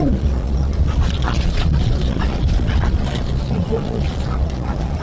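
Dogs at play: a short whine rising and falling in pitch just after the start, and a softer one about three and a half seconds in, with scattered faint clicks and scuffs.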